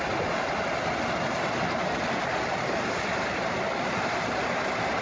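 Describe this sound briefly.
Vintage Claas Matador combine harvester running at work while cutting and threshing standing wheat.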